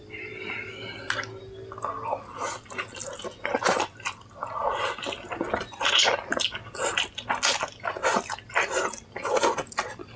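A person slurping up and chewing Samyang spicy instant noodles: a run of short, irregular eating sounds that picks up about one and a half seconds in.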